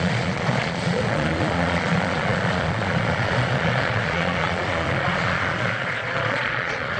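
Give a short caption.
A gate full of motocross bikes revving.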